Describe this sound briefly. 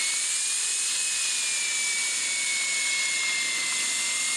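Radio-controlled model jet's engine running on the ground with a steady high whine and hiss.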